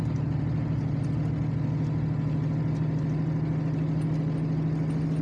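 Scania L94UB bus's diesel engine running with a steady, even drone, heard from inside the passenger cabin.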